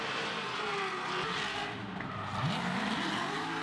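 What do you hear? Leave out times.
Drift cars on track, their engines revving up and down over and over as the drivers work the throttle through a slide, over the noise of tyres sliding and smoking on the asphalt.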